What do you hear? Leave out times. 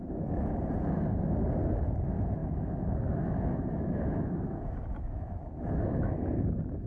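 Wind rushing over the microphone of a camera held out on a selfie stick in tandem paraglider flight.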